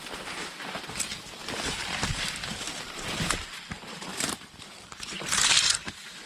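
Pushing on foot through dense leafy undergrowth: leaves and branches brushing and rustling against the body, with footsteps and a few sharp snaps along the way.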